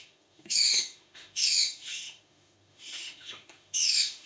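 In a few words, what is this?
budgerigar chick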